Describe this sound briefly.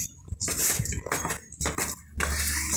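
Irregular clinks, knocks and rustles of small hard objects being handled.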